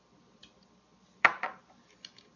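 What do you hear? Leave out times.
Sharp clicks and knocks as a stuck cap on a small essential-oil bottle is worked at to get it open.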